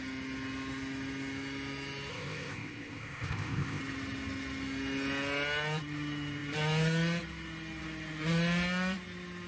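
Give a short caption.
Puch moped's tuned 70cc two-stroke engine on a dyno.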